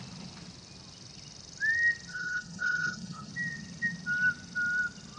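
A series of clear whistled notes starting about two seconds in: a rising note, two level notes and a short lower one, then the same phrase again. A steady high hiss runs underneath.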